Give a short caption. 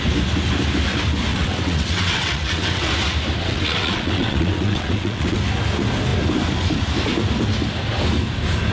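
Freight cars of a mixed freight train rolling past.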